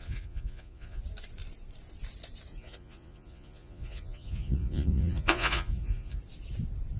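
Small metal hardware clinking and rattling as it is handled, in a run of light ticks and clicks, with one sharper, louder clink a little past halfway over a brief low rumble of handling.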